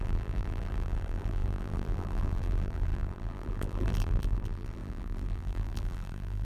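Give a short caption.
Mahindra Quanto's diesel engine and tyres heard from inside the cabin while driving: a steady low rumble.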